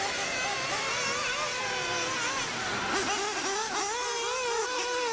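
Several radio-controlled model cars' small engines revving up and down, their overlapping high-pitched whines rising and falling continuously as they race.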